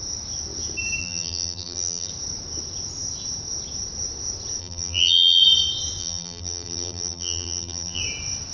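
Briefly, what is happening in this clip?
A steady, high-pitched insect trill, like a cricket or cicada, runs throughout.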